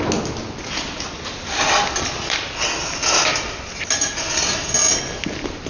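Irregular crunching and scraping with clinks and knocks, and a sharp knock about two seconds in: footsteps and shuffling on a gritty, debris-strewn floor.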